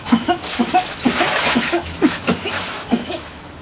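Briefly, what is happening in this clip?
A man's smoke-filled exhale.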